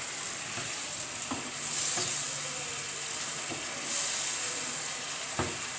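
A masala of spices and yogurt sizzling in a frying pan as it is stirred with a wooden spatula. The sizzle swells twice, and there are a few light knocks of the spatula against the pan.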